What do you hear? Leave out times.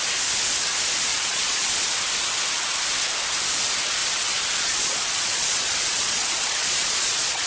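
Steady static hiss on the recording, a bright, even noise weighted toward the high end that masks everything else.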